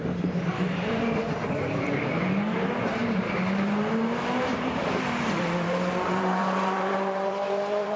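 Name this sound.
car engine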